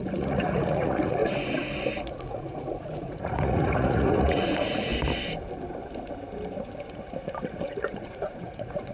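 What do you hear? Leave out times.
Scuba diver breathing underwater through a regulator.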